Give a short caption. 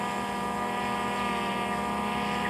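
A steady electrical hum made of many even tones, unchanging in pitch and level.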